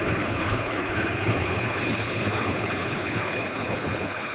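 Street tram running on its track: a steady rumble with a faint high whine.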